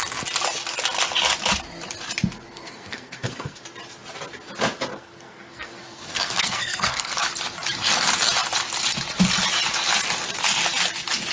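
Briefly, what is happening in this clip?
Foil wrappers of Bowman Draft Super Jumbo card packs crinkling and rustling as the packs are pulled from their cardboard box and set down, in several bursts with sharp taps and clicks among them.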